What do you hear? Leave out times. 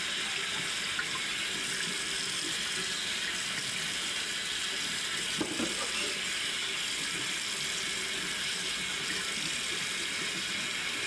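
Tap water running hard into a stainless steel sink while hands are rinsed under the stream, a loud, steady rush that starts and stops abruptly.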